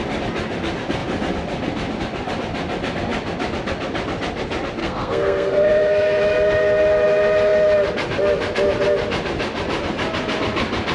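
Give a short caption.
A passenger train running along, its cars rumbling and rattling steadily.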